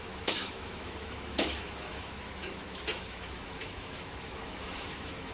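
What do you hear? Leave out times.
Metal forks and spoons clinking against ceramic plates while eating noodles.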